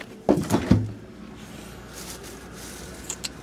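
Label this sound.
refrigerator door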